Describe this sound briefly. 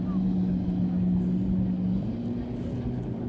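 Motorboat outboard engines running.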